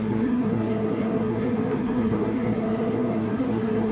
Berlin Wall of Sound, Steinstuecken 120909